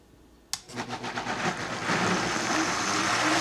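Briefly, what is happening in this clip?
A Vitamix blender jar is set down on the base with a knock.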